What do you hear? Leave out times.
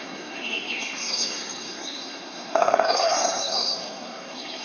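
Several small birds chirping and singing.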